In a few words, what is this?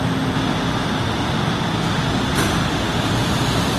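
subway train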